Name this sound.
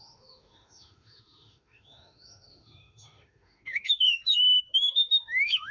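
magpie-robin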